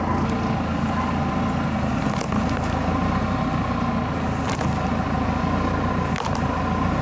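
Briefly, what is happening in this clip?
Tree coming down under a tractor's pull.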